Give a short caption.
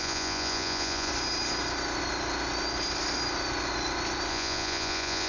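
Corded electric drill running on metal, its motor whine sagging in pitch each time it bogs under load and climbing back as the load eases.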